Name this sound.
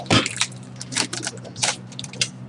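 foil wrapper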